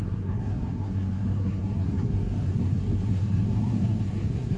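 Rebuilt 6.0-litre LQ9 V8, fitted with ported 5.3 (862) heads and an LS6 cam, idling steadily through its new exhaust on its first run after the rebuild, running nicely.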